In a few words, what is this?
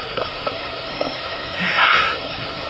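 human voice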